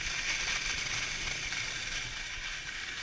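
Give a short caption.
Skis sliding and carving over packed snow: a steady hiss and scrape.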